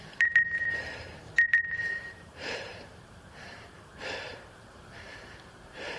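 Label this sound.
breathing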